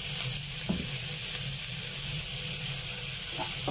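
Chopped onions and garlic sizzling steadily in hot oil in a frying pan, with a few soft scrapes of a wooden spatula stirring them, once about a second in and again near the end.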